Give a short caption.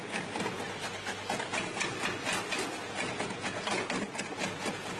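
Electric vegetable dicing machine running with a steady hum, its blades chopping peeled potatoes into cubes with a dense, rapid clatter.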